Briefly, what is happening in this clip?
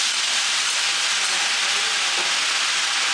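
Steady, loud hiss from the teppanyaki cooking station.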